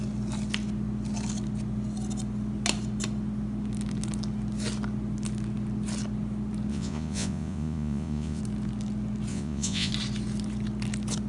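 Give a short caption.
Clay-based butter slime being poked, pressed and stretched by hand: soft squishing with small pops and clicks, and brief tearing sounds as it is pulled apart. A steady low hum underneath.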